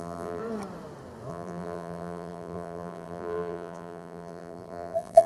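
Cowbells on grazing cows clanking a few times near the end, each a short ringing clang. Before them there is a soft, faint humming that rises and falls.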